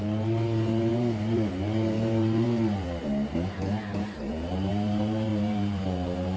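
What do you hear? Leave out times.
A two-stroke chainsaw engine running at low speed.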